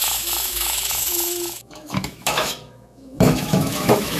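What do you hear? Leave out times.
Gas stove burner hissing under an aluminium steamer pot.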